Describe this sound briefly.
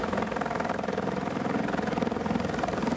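Red Salamander articulated tracked all-terrain fire vehicle driving, its engine running with a loud, steady drone and the tracks rattling.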